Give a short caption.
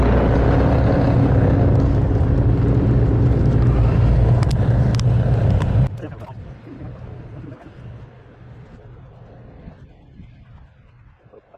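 An engine running steadily.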